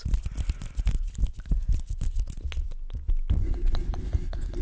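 Close-mic hand and nail sounds on a condenser microphone: rapid clicks and scratches of long nails, then, about three and a half seconds in, hands cupped over the grille give a muffled rubbing rumble.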